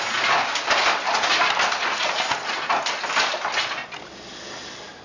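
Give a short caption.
Wooden handloom being worked.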